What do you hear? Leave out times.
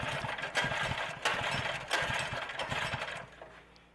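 Honda GX120 engine cranked over by its recoil starter, with the spark plug out and a compression gauge in its place.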